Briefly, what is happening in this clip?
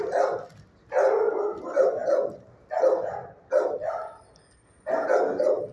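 Shelter dogs barking in the kennels: repeated bursts of several barks at a time with short pauses.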